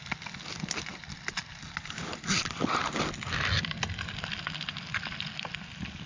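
Bacon and egg frying in hot fat in a Jiffy Pop popcorn pan on a camp stove, with scattered sharp crackles throughout. A louder sizzle starts about two and a half seconds in and lasts over a second, as the second egg goes into the pan.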